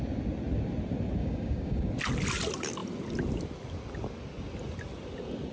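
Water splashing and trickling in a shallow rock pool as a hand moves a lemon under the surface, a short splash about one and a half seconds in followed by a few drips, over a steady low rumble.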